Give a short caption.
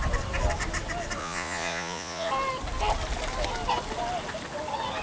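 A large flock of geese and swans calling in a continuous chorus of many overlapping honks.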